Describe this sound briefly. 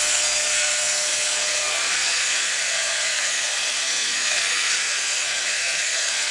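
A 5-in-1 hot air styler with a round brush attachment running steadily, blowing a constant rush of air with a faint motor whine.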